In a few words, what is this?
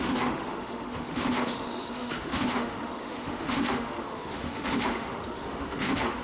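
punch press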